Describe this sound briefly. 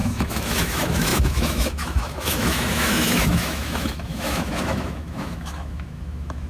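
Packaging being handled while a towing mirror is unpacked: cardboard, a foam sheet and a nonwoven fabric cover rustling and scraping in irregular bursts.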